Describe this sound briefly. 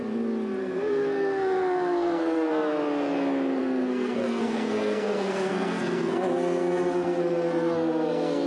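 Racing motorcycle engines of the 600cc Superbike class at high revs as bikes ride through the corner, several overlapping, their pitch falling and climbing with throttle and gear changes.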